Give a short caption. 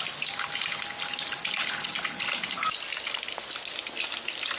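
Water trickling and dripping into a pond in a steady patter of small splashes.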